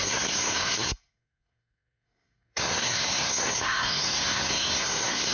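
Loud, steady hiss of audio static. About a second in it cuts out to dead silence for about a second and a half, then comes straight back.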